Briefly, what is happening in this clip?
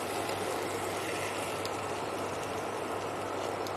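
Marinated chicken pieces sizzling in shallow oil in a nonstick frying pan as they brown, with a few faint clicks as metal tongs turn them.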